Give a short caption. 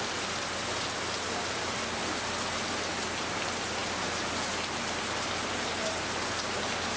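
Heavy rain pouring down steadily on the street and rooftops, a dense even hiss with no let-up.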